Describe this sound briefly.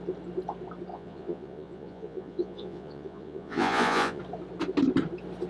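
Water sloshing and splashing in a plastic bucket holding plecos.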